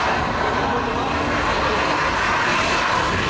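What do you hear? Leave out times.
BMW E34 drifting: its engine held at high revs and the rear tyres squealing and smoking as they spin, a loud unbroken sound.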